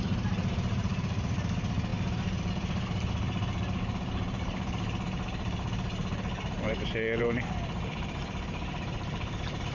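An engine idling steadily, a low even hum that holds without change. A voice speaks briefly about six and a half seconds in.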